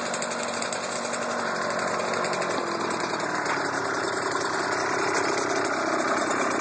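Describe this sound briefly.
Suzuki RGV250's two-stroke V-twin running just after a cold start.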